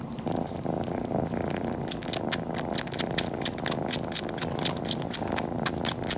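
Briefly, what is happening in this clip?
Kitten purring steadily while suckling on its own toes as if nursing.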